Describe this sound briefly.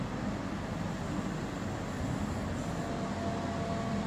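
Volvo ECR58D compact excavator's engine running as the machine travels on its tracks across a concrete floor, moving its wheeled rail skateboard along with it. A steady mechanical rumble.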